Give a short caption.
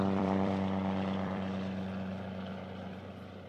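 Antonov An-2 biplane's nine-cylinder radial engine and propeller as the aircraft passes low and climbs away.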